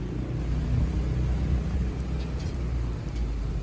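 Gusty wind from an approaching thunderstorm buffeting the phone's microphone: a steady low rumble that swells slightly about a second in.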